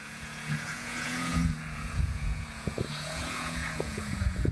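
Off-road vehicle engine running under load, its note shifting a little in pitch, with several sharp low thumps in the second half.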